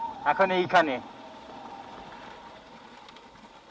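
A man speaks briefly at the start. After that a motorcycle engine runs steadily and fairly quietly at low speed.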